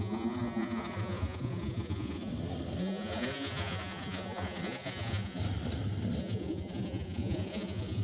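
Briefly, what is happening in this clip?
Several two-stroke dirt bike engines revving, the pitch repeatedly climbing and dropping as the throttles are blipped.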